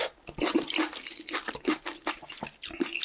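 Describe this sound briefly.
Close-miked eating of spicy beef brisket soup with glass noodles: long slurps of noodles and broth between stretches of wet chewing, with many sharp mouth clicks.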